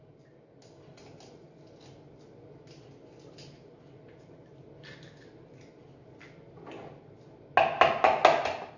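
Eggs being cracked and handled over a plastic mixing bowl: soft clicks and rustles of eggshell, then a quick run of about seven sharp taps against the bowl about seven and a half seconds in.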